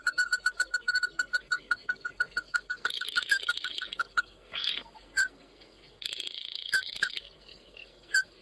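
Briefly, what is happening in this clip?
Red-legged crake calling.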